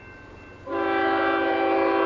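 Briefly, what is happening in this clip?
A grade-crossing warning bell rings steadily.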